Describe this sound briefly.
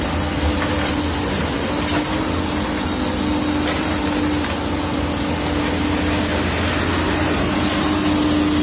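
Doosan wheeled excavator's diesel engine running steadily, a constant drone with a steady held tone over a low rumble. A few light knocks sound over it.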